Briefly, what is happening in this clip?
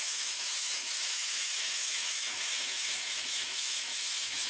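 Hypertherm Powermax 30 plasma cutter's arc hissing steadily as the torch cuts through a steel bracket.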